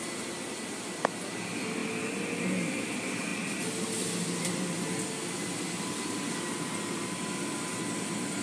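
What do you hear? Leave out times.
Automatic car wash machinery running: a steady wash of water spray and spinning cloth brushes over a motor hum, with a few sharp clicks and knocks.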